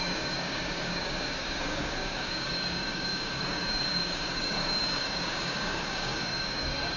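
Sierra Railway #3, a 4-6-0 steam locomotive, standing under steam and hissing steadily, with a thin high-pitched whine held over the hiss.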